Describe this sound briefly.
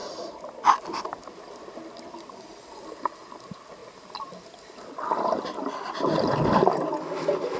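Scuba diver breathing through a regulator underwater: a hissing inhale.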